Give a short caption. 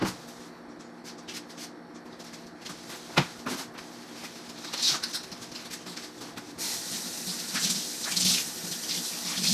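Dishes and utensils clattering and clinking while being washed at a kitchen sink, over a faint steady hum.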